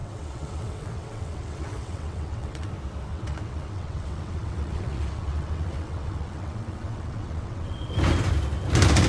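Steady low rumble of a double-decker bus driving along, heard from the upper deck, with two short loud hissing bursts about half a second apart near the end.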